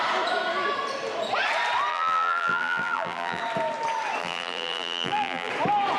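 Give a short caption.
Basketball shoes squeaking on a hardwood gym floor in many short chirps as players cut and run, with a basketball bouncing.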